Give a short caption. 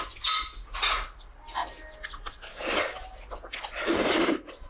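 Close-miked eating of saucy instant noodles.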